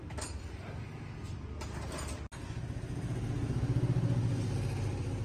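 Engine of a road vehicle going by, swelling to its loudest about four seconds in and then easing off. Before that, a few sharp clicks.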